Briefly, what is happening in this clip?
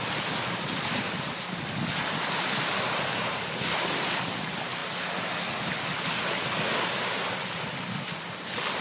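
Small waves breaking and washing up the shore in a swelling, repeating rush, with wind buffeting the microphone as a low rumble.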